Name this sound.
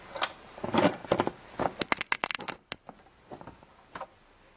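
toy handling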